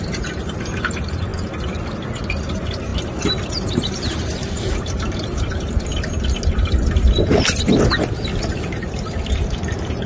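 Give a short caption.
Water dripping and trickling over rock into shallow water.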